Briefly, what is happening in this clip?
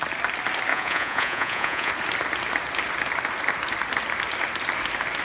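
Large congregation applauding.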